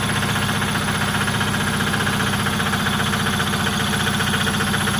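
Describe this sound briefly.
Ferrari 72S two-wheel walking tractor's engine running steadily.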